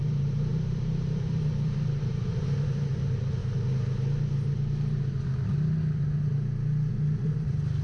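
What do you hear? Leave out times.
Polaris RZR XP 1000 side-by-side's parallel-twin engine running at a fairly steady speed while driving: a continuous low drone that wavers slightly in pitch.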